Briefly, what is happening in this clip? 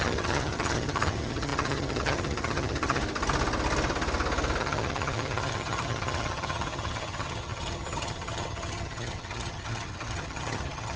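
Sonalika Mileage Master 39 tractor's diesel engine running as the tractor works through wet mud, with a rapid knocking pulse.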